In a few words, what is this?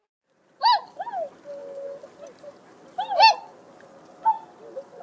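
swan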